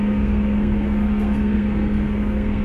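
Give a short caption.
Inside the carriage of a BR Class 159 diesel multiple unit under way: the underfloor Cummins diesel engine and transmission give a steady droning hum over the low rumble of wheels on the track.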